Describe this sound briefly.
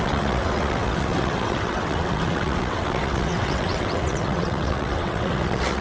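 Water splashing and lapping beside a small boat as a hooked trout thrashes at the surface near the landing net, over a faint low hum that comes and goes.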